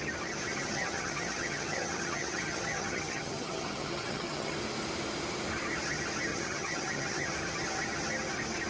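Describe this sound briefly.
CNC router spindle running steadily with a constant whine while a small drill bit bores a row of holes in wood, the sound changing as the bit plunges and lifts.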